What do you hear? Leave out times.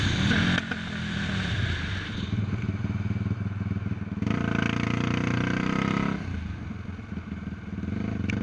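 Sport quad's single-cylinder four-stroke engine under way at speed, revving up through the gears with pitch climbing and dropping back at each shift.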